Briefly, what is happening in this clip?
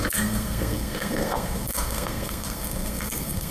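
Close mouth sounds of someone chewing a bite of peeled hard-boiled egg, faint and soft.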